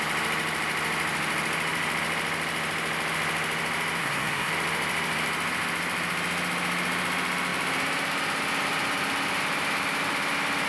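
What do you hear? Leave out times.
Komatsu PC200-7 excavator's diesel engine running steadily, with its throttle linkage held by hand at the governor motor during warm-up, since that motor hunts up and down while cold.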